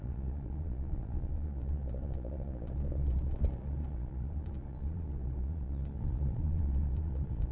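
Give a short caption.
A car driving: a steady low rumble of road and engine noise.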